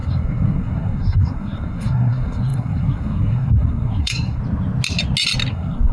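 Metal spoon scraping and clinking against a plate and into hollowed tomatoes as minced-meat filling is spooned and packed in, with a few sharp scrapes in the second half. Faint bird chirps in the background.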